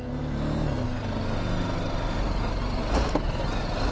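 Motorcycle engine running as the bike rides over a rough dirt track, with wind and ride noise. The engine note rises and falls in the first second, and there is a brief knock about three seconds in.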